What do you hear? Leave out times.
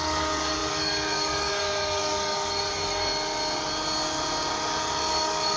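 Electric RC model helicopter (Mini Titan with an Agusta 109 scale body) in flight: a steady high whine from the motor and gears over the hum of the rotor blades.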